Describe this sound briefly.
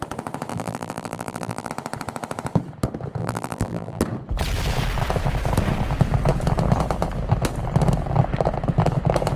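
Many machine guns firing in rapid continuous bursts.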